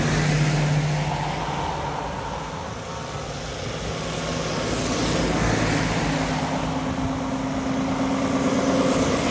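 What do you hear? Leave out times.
A line of heavy lorries driving past one after another, each one's diesel engine and tyres swelling up and fading away, about six passes in all.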